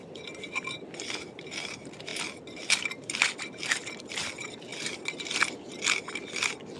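Footsteps crunching and scraping over rough, littered ground, an uneven stream of crunches about two or three a second.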